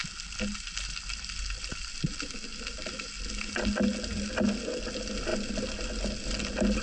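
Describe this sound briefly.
Underwater crackle from snapping shrimp, a steady dense sizzle of fine clicks.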